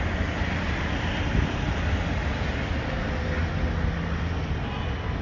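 Steady city street ambience: road traffic running continuously, with a deep rumble underneath.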